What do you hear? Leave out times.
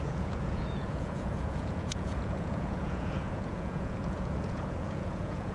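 Steady low rumble of a boat engine.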